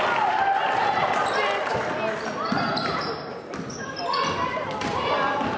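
A basketball is dribbled on a hardwood gym floor during play, over loud, raised voices of people calling out and cheering.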